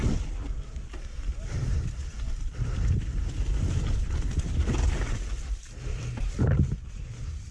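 Downhill mountain bike descending a wet, rough trail: a steady low rumble of wind buffeting the camera microphone, with the bike knocking and clattering over the ground.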